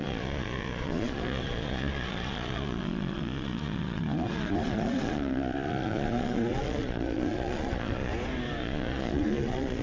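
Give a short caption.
Fuel-injected two-stroke engine of a 2023 KTM 300 XC dirt bike heard from the rider's seat, revving up and dropping back again and again as the throttle is opened and chopped through the corners and straights.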